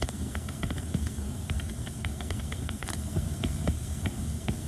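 A stylus tapping and clicking on a tablet screen while handwriting an equation: faint, irregular small taps, several a second.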